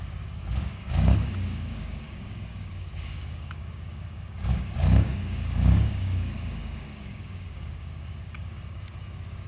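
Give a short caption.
Magirus FA 170D11 truck's air-cooled Deutz diesel engine running with its new exhaust.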